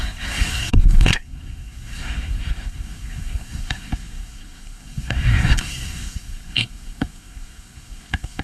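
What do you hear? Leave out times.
Handling noise right at a body-worn camera: winter clothing rustling and scraping.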